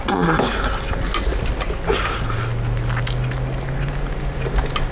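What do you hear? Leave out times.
A person chewing a hamburger slider with small wet mouth clicks.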